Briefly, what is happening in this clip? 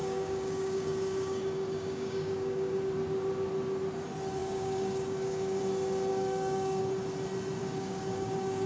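Biesse Rover K CNC router running while machining wood, its spindle giving a steady pitched whine over an even rushing noise.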